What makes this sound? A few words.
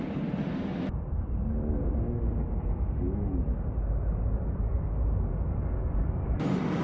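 wheel loader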